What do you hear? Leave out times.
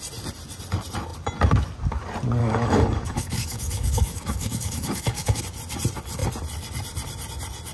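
A small hand wire brush scrubbing rusty steel caliper brackets in a tub of liquid, in quick, short, scratchy strokes, scouring off the corrosion.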